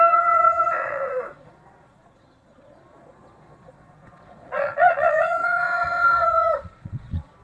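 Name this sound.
rooster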